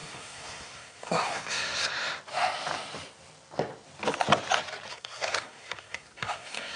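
Clothes rustling and crinkling as garments and a costume are pulled out of a suitcase, in several swells, then scattered light clicks and knocks of handling.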